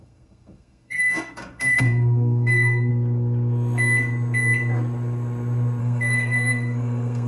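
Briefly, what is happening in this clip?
Sharp Carousel SMC0710BW 700-watt countertop microwave: a few single high keypad beeps.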